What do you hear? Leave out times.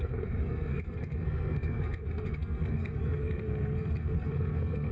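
Race car engine running hard at racing speed, heard close up from inside the car, with a few brief dips in level along the way.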